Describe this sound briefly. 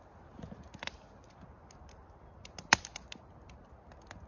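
Wood campfire crackling faintly.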